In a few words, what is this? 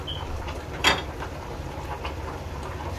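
kitchen utensils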